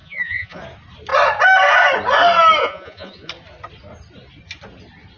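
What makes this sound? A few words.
rooster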